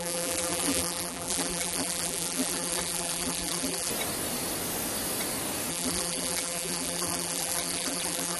Williams Press, Maidenhead, Windsor and Maidenhead, UK - The sound of the KNITSONIK Stranded Colourwork Sourcebook covers being printed
This is the sound of the covers of the KNITSONIK Stranded Colourwork Sourcebook on the press at Williams Press, Berkshire. The sound was recorded with my EDIROL R-09 sitting underneath the out-tray of a giant Heidelberg Speedmaster.
October 2014